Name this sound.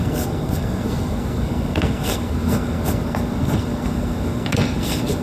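hand tool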